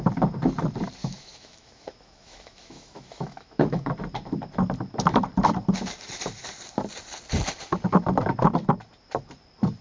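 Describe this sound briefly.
Nanny goats bleating several times.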